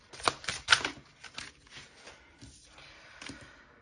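Tarot cards being shuffled and handled, with a few sharp card snaps in the first second, then softer rustling as a card is drawn and laid down on the wooden table.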